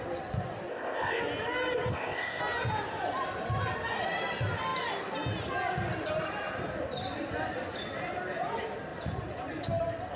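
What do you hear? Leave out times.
A basketball being dribbled on a hardwood gym floor amid the chatter of a large crowd of spectators, echoing in a big gym.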